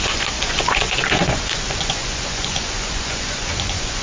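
Computer keyboard keystrokes: a few faint, scattered key taps, bunched in the first second and a half and sparse after that, as characters are deleted from a line of code.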